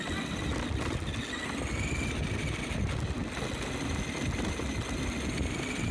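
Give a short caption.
ARRMA Granite Voltage 1:10 RC monster truck driving on asphalt, heard from a camera riding on it. Its 20-turn brushed electric motor and gears whine, rising and falling in pitch as the throttle changes, over a rumble of the tyres and chassis on the rough road.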